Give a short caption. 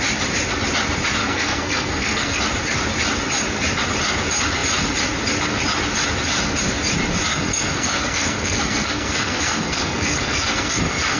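Loaded freight train of open-top wagons rolling past: a steady rumble and hiss of steel wheels on the rails, with a fast, regular clicking as the wheels run over rail joints.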